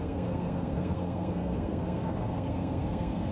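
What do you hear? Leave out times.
Quad bike (ATV) engine running while riding, its note drifting slightly up and down with the throttle, over a steady low rush of wind on the microphone.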